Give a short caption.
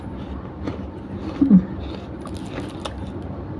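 Close-miked eating sounds.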